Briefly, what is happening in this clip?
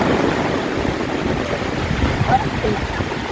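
Heavy rain falling steadily on trees and foliage: a dense, even hiss that swells and eases a little.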